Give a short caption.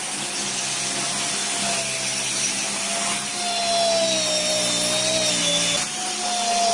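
Electric hand drill running steadily, spinning a metal lighter body in its chuck while it is sanded and polished by hand.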